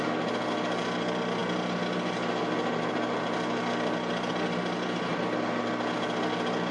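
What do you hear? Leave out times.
Metal lathe running steadily.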